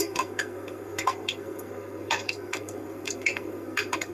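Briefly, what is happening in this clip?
Butchi (sweet potato and glutinous rice balls) deep-frying in hot oil: a steady sizzle with irregular crackling pops and clicks, mixed with a wire strainer clinking and scraping against the pot.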